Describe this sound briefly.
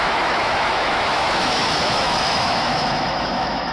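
An HST (InterCity 125) led by a Class 43 diesel power car passes through a station at speed.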